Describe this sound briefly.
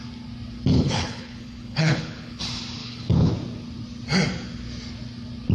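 A man breathing hard through a set of dumbbell reps.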